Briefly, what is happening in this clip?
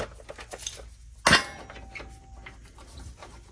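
Bolts being threaded by hand into the lower mount of a new front shock absorber: scattered small metallic clicks and rattles.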